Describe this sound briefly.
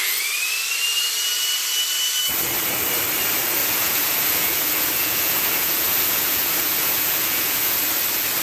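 Handheld electric power cutter spinning up with a rising whine.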